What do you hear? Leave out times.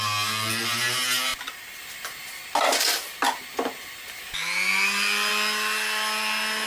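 Electric rotary tool with a roll-up finishing pad grinding rust off a steel dashboard mounting plate.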